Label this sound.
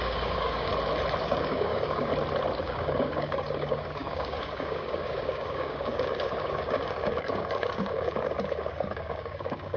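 sizzling oil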